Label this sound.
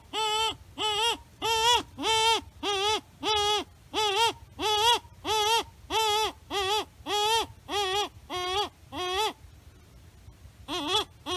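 predator call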